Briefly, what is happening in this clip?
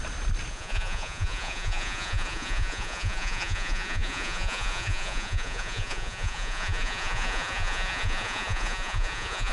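Small waves washing and lapping against shoreline rocks.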